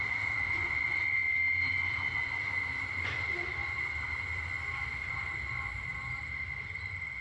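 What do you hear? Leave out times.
Freight train wagons moving away round a tight curve.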